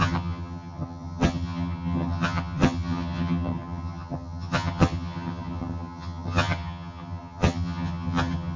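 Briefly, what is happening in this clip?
Fireworks display heard from close to the firing site.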